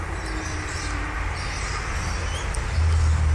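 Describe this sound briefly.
Dusk outdoor ambience: small birds give repeated short, high chirps over a constant low rumble.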